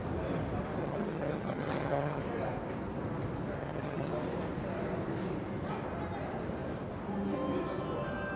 Allées Jean Jaurès, Toulouse, France - escalator noise
escalator noise, métal noise, footstep, voices
captation : Zoom H4n